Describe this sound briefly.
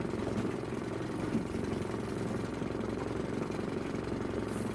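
A small fishing boat's motor running steadily, a constant low hum that does not change in pitch or level.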